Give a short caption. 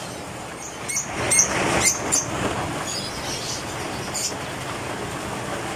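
Yellow-vented bulbul giving short, sharp, high chirps.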